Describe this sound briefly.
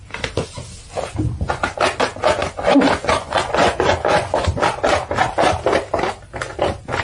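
A cat rubbing its face against sneakers, mouthing them and clutching a slipper.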